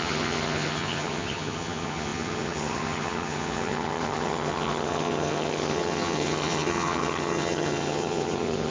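Batik Air Airbus A320-family jet's engines roaring during its climb-out after take-off, a steady roar that swells louder about five and a half seconds in.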